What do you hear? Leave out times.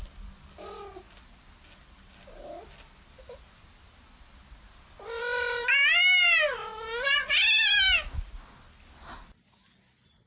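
A kitten meowing: a few faint short mews.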